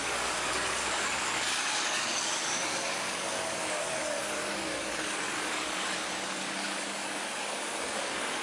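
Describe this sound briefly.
Heavy trucks driving past close by: steady diesel engine and tyre noise, with thin high squeals now and then.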